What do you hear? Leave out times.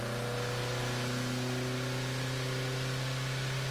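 Volvo 145's B20 inline-four engine, fed by twin Weber 45 carburettors through a free-flowing 2-inch sport exhaust, running loud and steady under load on a chassis dynamometer.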